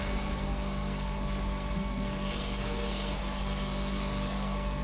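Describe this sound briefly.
Low, steady electrical mains hum.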